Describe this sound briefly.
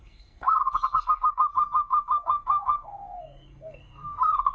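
Zebra dove (perkutut) cooing.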